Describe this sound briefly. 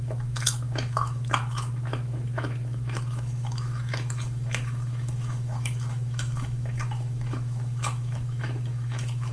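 Close-miked chewing and crunching of sauced boneless fried chicken and pickled radish cubes, many small wet mouth clicks and crunches with a few louder bites, over a steady low hum.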